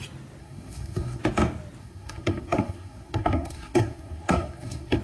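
Silicone spatula stirring sliced strawberries and syrup in a stainless steel saucepan: soft, uneven knocks and scrapes against the pan, about two a second, starting about a second in.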